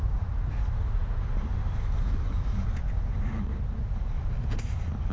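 Steady low outdoor rumble picked up by a body-worn camera's microphone, with a few faint clicks.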